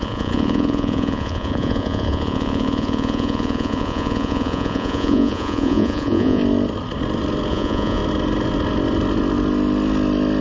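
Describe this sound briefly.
KTM 300 two-stroke enduro bike engine running as the bike rides a dirt trail, its revs rising and falling with the throttle.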